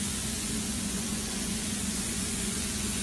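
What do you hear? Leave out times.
Gravity-feed paint spray gun hissing steadily as compressed air atomises pink paint onto a car body, with a steady low hum underneath.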